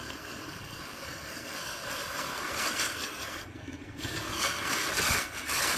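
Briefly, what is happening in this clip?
A turning gouge cutting a spinning lathe blank made of colored pencils set in epoxy: a continuous scraping cut, broken several times by short gaps as the tool comes off the work between passes.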